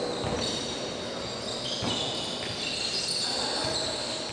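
Futsal game play on a hard indoor court: the ball is kicked and thuds a couple of times, and many short high-pitched squeaks of sneakers on the floor are heard over the echo of the hall.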